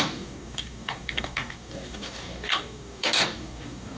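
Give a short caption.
Small screwdriver prying snugly fitted AAA batteries out of the battery compartment of a 2GIG SMKT3-345 wireless smoke detector. It makes a run of irregular plastic and metal clicks and clacks, with a few sharper snaps.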